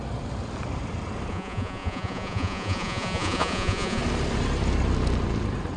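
A road vehicle passing by: its engine and tyre noise swells over a few seconds, then fades near the end.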